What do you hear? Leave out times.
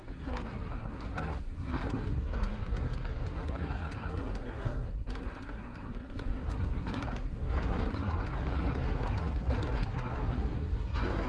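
2020 Specialized Turbo Levo electric mountain bike riding down a rocky dirt trail: wind buffets the camera microphone over the rumble of tyres on dirt and rock, with frequent knocks and rattles from the bike.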